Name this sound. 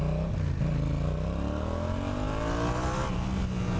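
motorcycle engine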